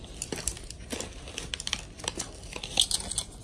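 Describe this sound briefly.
Rustling and crackling of a dress, with its plastic hanger and tag, being handled and spread out, in a run of irregular short crackles.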